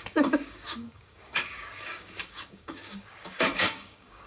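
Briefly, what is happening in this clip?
Mukbang eating sounds: noodles slurped and chewed, with forks tapping a metal baking tray.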